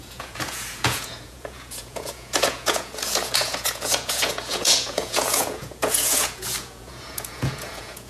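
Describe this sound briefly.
Paper inner sleeves and a cardboard album jacket rustling and scraping as vinyl LPs are handled and slid in and out of their sleeves: a string of irregular brushing and sliding sounds.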